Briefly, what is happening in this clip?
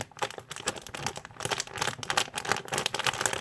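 The plastic packaging bag of a pineapple donut slow-rising squishy crinkling as it is held and turned in the hands: a dense, irregular run of small crackles.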